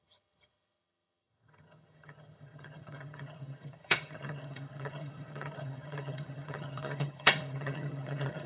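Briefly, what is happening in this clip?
Metal lathe turning a 1144 steel workpiece.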